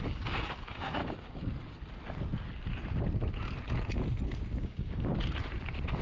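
Mountain bike descending a bumpy dirt trail at speed: wind rushing over the camera microphone, with tyre rumble and rattling knocks as the bike goes over bumps.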